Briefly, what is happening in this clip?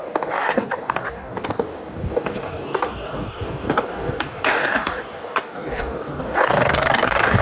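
Skateboarding: wheels rolling over concrete and brick pavers, repeated sharp clacks of the board popping and landing, and longer stretches of scraping as the board slides a metal handrail and grinds a concrete ledge.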